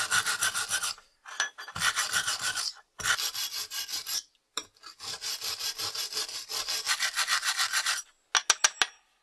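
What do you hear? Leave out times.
Quick back-and-forth rubbing strokes on a wooden surface, in bursts with short pauses.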